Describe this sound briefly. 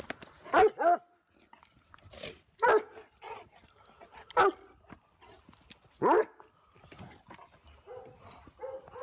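A dog barking during play.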